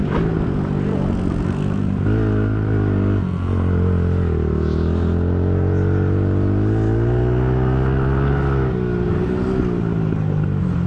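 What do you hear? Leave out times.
Pit bike engine being ridden hard.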